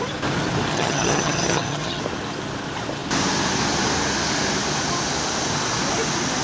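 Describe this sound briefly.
Busy street ambience: crowd chatter and passing traffic at a pedestrian crossing.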